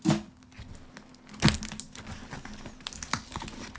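A tape-wrapped cardboard parcel being handled and pulled at while someone tries to get it open: crinkling and tearing of the tape and wrapping, with a few sharp knocks, the loudest about one and a half seconds in.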